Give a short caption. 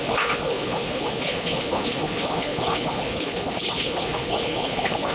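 Pork nilaga broth at a rolling boil in a metal pot: steady bubbling with scattered small pops and clicks.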